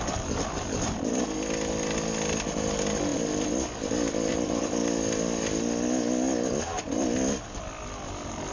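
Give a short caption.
Dirt bike engine under way on a trail.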